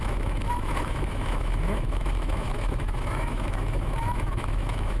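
Steady noise inside a car driving through heavy rain: tyres on the wet road, rain on the windscreen and the engine, with no sharp crack standing out.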